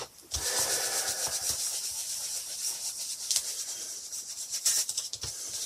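A foam ink-blending tool rubbed back and forth over paper, a faint, continuous scratchy scrubbing as ink is blended over a glued napkin panel. There is a light tap right at the start.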